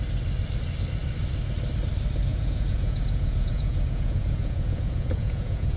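Semi-truck's diesel engine idling, a steady low rumble heard inside the cab. Two short faint high beeps sound a little past two and a half seconds in.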